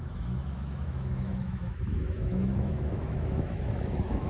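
Jeep's engine and road noise heard from the moving vehicle, with heavy low rumble and wind noise; the engine note and loudness rise about two seconds in as it picks up speed.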